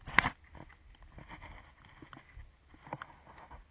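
A few sharp knocks and clatter on an action camera's housing as it is handled, then a faint low wind rumble on the microphone with a few light ticks.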